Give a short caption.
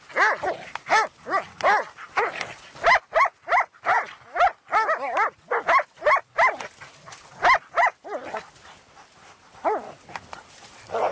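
A group of dogs barking in rapid, short bursts as they play-fight and tumble together.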